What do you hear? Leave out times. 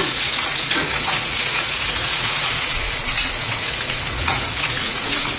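Small royna fish sizzling in hot oil in a frying pan, with clicks and scrapes of a metal spatula as the pieces are lifted out.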